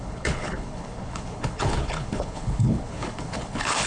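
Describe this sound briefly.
Trading-card pack wrappers being torn and crinkled while cards are handled.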